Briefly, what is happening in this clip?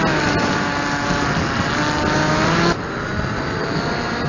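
Motor and propeller of a radio-controlled Drifter ultralight model, heard close from its onboard camera.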